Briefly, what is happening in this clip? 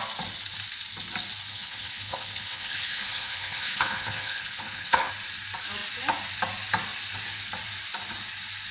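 Chicken and diced onion sizzling in oil in a frying pan, with a spatula scraping and knocking against the pan as the pieces are stirred.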